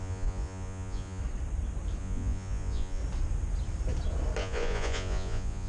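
Steady outdoor background noise with a few faint, short bird chirps, and a brief burst of clicks and knocks about four and a half seconds in.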